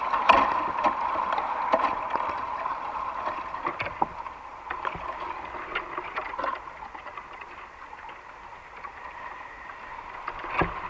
8 bamboos sampled in a wild stand of giant bamboo...coastal sea breeze influence under...flanked by heavy industry tourism roading infrastructure customary to contemporary Korea
대한민국